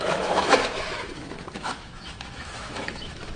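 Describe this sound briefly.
Cardboard mailer box being opened by hand.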